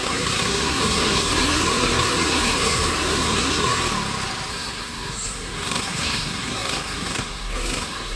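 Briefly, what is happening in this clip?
Go-kart engine at racing speed, heard from on board. The revs rise and fall over and over, dipping briefly as the throttle is lifted for the corners.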